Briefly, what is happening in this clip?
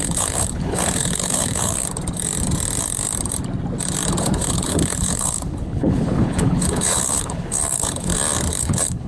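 Shimano Tiagra 30W big-game lever-drag reel working under load against a hooked bluefin tuna, its gears and drag whirring and ratcheting in many short stop-start spells.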